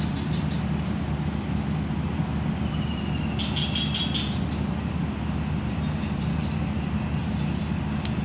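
Steady low mechanical drone, like a distant engine running, with a short high chirping call about four seconds in and another near the end.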